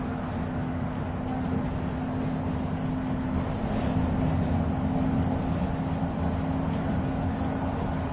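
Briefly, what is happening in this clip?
Steady drone of a bus's engine and tyres heard from inside the bus as it cruises along an open road.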